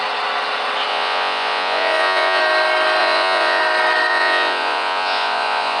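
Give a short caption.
HO scale model diesel locomotive's sound decoder blowing a multi-chime horn.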